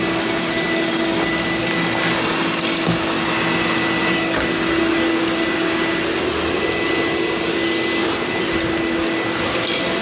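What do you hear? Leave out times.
Vacuum cleaner running steadily on carpet, a constant motor hum and whine over the rush of air, with a few light knocks.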